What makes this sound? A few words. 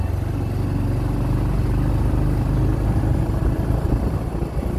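motorcycle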